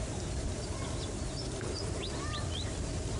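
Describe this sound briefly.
Small birds chirping: a scatter of short calls, some sliding up or down in pitch, over a faint steady low rumble.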